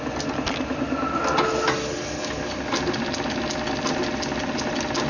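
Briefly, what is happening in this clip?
Small metal lathe running.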